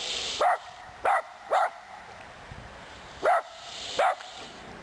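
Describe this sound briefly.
Miniature long-haired dachshund barking repeatedly: about twenty short, sharp barks in uneven bursts.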